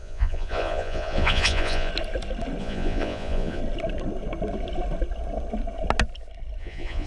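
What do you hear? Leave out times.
Muffled underwater sound picked up through an action camera's waterproof housing: a steady low rumble of water moving past it.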